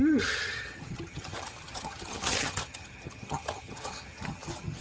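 A foil balloon crinkling and rustling in scattered crackles as a Chihuahua noses and bites it. A short rising-then-falling whine sounds right at the start.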